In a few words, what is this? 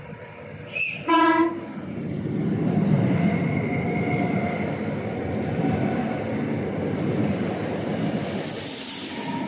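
train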